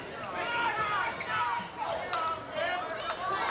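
Basketball game on a hardwood gym floor: sneakers squeak in short rising and falling chirps, a ball bounces a few times, and voices carry in the echoing gym.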